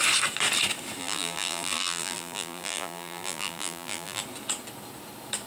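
Off-camera hands handling paper: light, irregular clicks and taps with a few brief soft rustles, thinning out towards the end.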